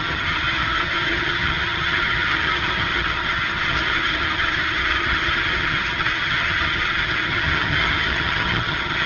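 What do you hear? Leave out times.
Snowmobile engine running at trail speed, heard from the rider's seat with wind rushing over the microphone.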